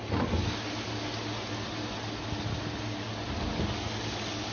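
Raw potato chunks dropped into a wok of hot kofta masala: a few soft knocks about half a second in, then steady sizzling and hissing as they fry.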